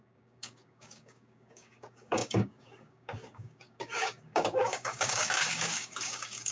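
A couple of loud knocks on the table about two seconds in, then, from about two seconds later, steady crinkling and tearing of the plastic shrink-wrap being peeled off a sealed pack of graded trading cards.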